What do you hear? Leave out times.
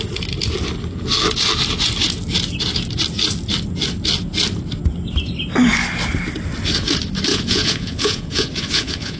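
Street cats crunching dry kibble off concrete: clusters of sharp little crunches and clicks, with a few louder scuffs between them.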